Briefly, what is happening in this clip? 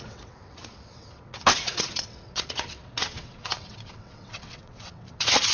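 A plastic VHS tape cassette being stomped and smashed on a concrete sidewalk.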